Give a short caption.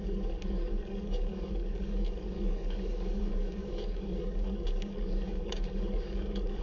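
Steady rumble of wind and road vibration on a bicycle-mounted camera during a climb.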